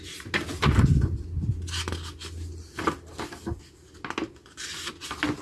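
Pages of a paper fanzine being turned and handled: a string of soft, irregular paper rustles, the loudest about half a second in.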